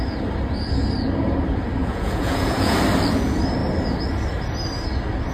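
Jet airliner on final approach overhead: a steady low rumble of distant engines, with short high chirps repeating over it.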